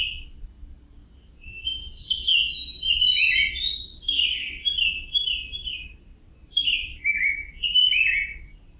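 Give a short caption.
Birds chirping and calling in a run of short, repeated chirps and slurred notes, with a thin steady high tone behind them.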